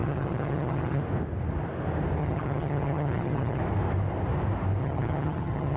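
Loud steady outdoor rush and low rumble of wind on the microphone mixed with road traffic, with a car passing on the road in the second half.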